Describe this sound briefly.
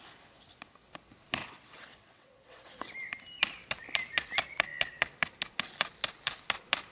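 Flint being worked with a knapping tool: a few single sharp clicks.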